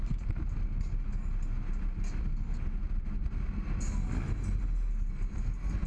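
Harley-Davidson Road Glide at freeway speed: a heavy, steady rumble of wind on the microphone with the engine beneath it. About four seconds in, the sound turns brighter and hissier as the bike passes under an overpass.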